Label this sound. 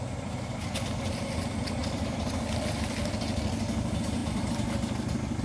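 engine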